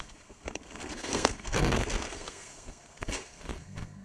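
Dry vermiculite being poured from a large bag into a five-gallon bucket: a rush of granules that is loudest about two seconds in, mixed with the bag rustling and several sharp clicks and knocks.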